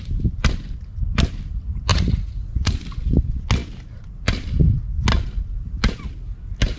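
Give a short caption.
Barebones Pulaski axe chopping into the trunk of a thin green sapling.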